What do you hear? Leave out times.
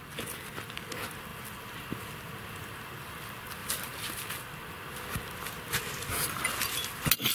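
A small hand hoe-and-fork digging tool chopping and scraping into stony, sandy soil, its metal blade clinking on pebbles and rock fragments.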